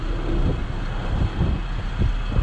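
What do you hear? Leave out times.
Car road and engine noise from inside a moving car: a steady low rumble.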